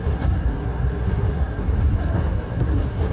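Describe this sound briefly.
Hankyu electric commuter train running, heard from inside the front car: a steady low rumble of wheels on rail with the clickety-clack of rail joints.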